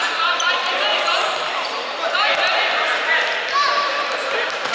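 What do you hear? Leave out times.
Indoor futsal play on a hardwood court in a reverberant hall: shoes squeaking on the wooden floor again and again, the thud of the ball being kicked, and players' shouts.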